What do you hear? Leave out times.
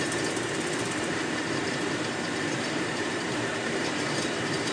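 Rinnai REU-158BR FE gas water heater starting up with its newly fitted micro switch and lighting normally. A steady rushing noise of the running heater is heard throughout.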